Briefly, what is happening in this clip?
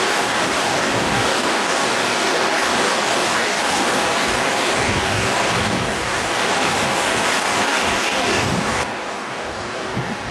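Fast mountain stream rushing over rocks.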